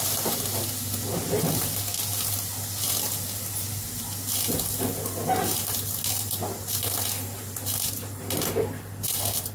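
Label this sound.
frying pan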